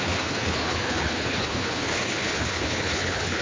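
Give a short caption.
A waterfall and the whitewater creek below it pouring over rocks: a steady rush of water with no breaks.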